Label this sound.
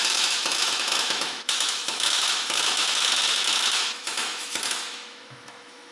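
welder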